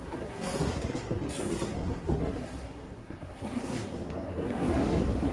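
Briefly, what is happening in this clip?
BNSF intermodal freight train of double-stack cars passing close at speed: a continuous rumble with steady wheel clatter over the rail joints and brief high wheel squeals now and then.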